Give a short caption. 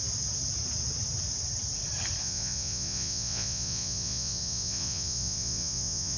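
Steady, high-pitched drone of a forest insect chorus, unbroken throughout, with a few faint brief clicks now and then.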